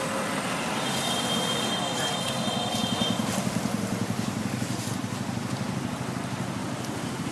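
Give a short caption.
Road traffic going by: motorbike and car engines passing.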